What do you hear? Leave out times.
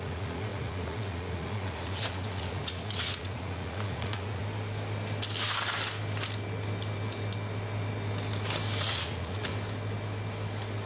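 Paper and plastic wrappers of plates of tourage butter crinkling and rustling in repeated bursts as the plates are lifted and unwrapped. A steady low machine hum runs underneath.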